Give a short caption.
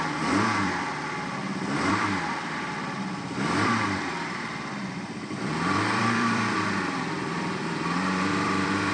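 Volvo Penta AQ151 four-cylinder petrol boat engine, heard close up in its engine bay.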